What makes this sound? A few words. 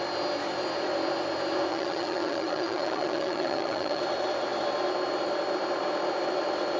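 drill press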